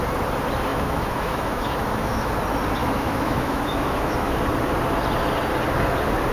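Steady low outdoor rumble with a faint steady hum, and a few faint high chirps from small creatures.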